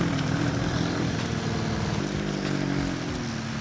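Engines of a BMW M3 saloon and a McLaren sports car running as they drive slowly past. The note dips slightly at first, and a second, steadier engine note joins about two seconds in.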